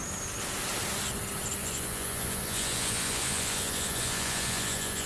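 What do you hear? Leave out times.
Motor and propeller of an FPV model aircraft, recorded by its onboard camera: a steady whine of several tones that shift slightly in pitch with the throttle, over wind rushing past the camera.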